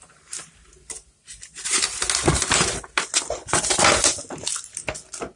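A folded paper instruction leaflet being unfolded by hand: a few faint taps at first, then from about one and a half seconds in, a stretch of loud paper rustling and crinkling that stops just before the end.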